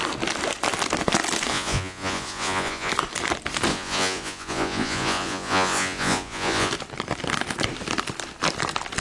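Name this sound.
plastic mailer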